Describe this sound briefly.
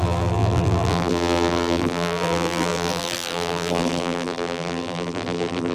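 Big-tire drag race car's engine running loud and low at the starting line.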